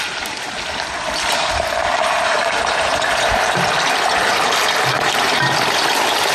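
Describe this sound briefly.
Beef cubes frying in hot oil in a wok.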